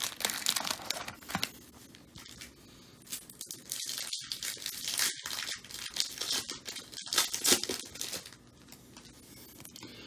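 A trading card pack's wrapper torn open and crinkled by hand, in crackling bursts that ease off briefly about one and a half seconds in and again near the end.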